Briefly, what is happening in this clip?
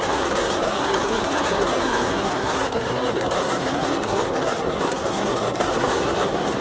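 Steady rush of wind and road noise from a vehicle travelling at speed, even and unbroken throughout.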